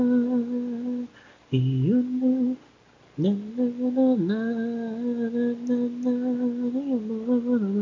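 Unaccompanied female voice singing long held notes with no instruments, an isolated vocal track. It breaks off twice in the first three seconds and swoops down briefly about four and a half seconds in.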